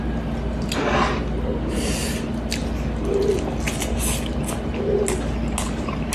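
Wet chewing, biting and lip smacks from someone eating soft, sticky braised pork leg with his hands: many short smacking clicks, with a couple of longer wet squelching noises about a half and one and a half seconds in.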